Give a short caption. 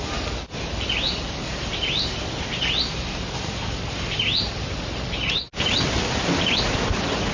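A bird calling over and over outdoors.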